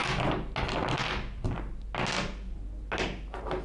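Small wooden cubes being picked through and set down: about a half-dozen irregular wooden clacks and knocks as blocks strike one another and the wooden table.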